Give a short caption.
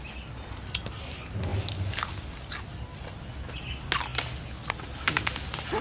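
Mango tree leaves and twigs rustling, with scattered sharp cracks and snaps, as green mangoes are pulled from a cluster by hand.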